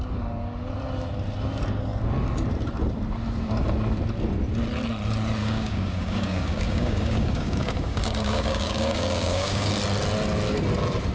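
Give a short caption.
Off-road racing vehicle engines running hard, their pitch rising and falling with the throttle.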